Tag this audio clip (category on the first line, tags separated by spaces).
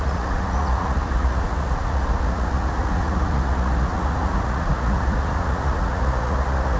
Soundscapes > Nature
nature raspberry-pi soundscape